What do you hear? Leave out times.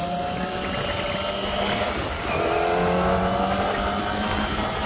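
Kawasaki Ninja ZX-25R's inline-four engine running on the move.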